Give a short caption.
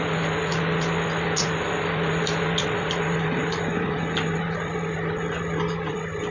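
Close-up eating sounds: a person chewing noodles and fritters, with soft wet mouth noises and scattered sharp little clicks from the metal fork and tray.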